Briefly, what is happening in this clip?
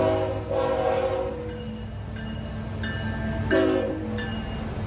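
Diesel freight locomotives passing, with a low engine rumble and rail noise. In the later part a multi-chime locomotive air horn sounds several blasts of varied length. The sound changes abruptly between shots.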